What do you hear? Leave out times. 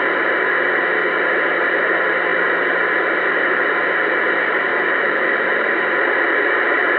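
Uniden Bearcat 980SSB CB radio giving a steady static hiss through its speaker, open on channel 19 AM with no station talking.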